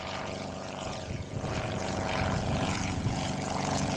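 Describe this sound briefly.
Piper Arrow single-engine propeller plane climbing out at takeoff power, its engine and propeller droning steadily.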